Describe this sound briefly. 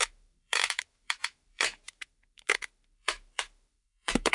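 Hook-and-loop (Velcro) fastener crackling and ripping as Velcro-joined toy fruits are cut in half with a knife and pulled off a Velcro disc. There are about five loud crackling rips.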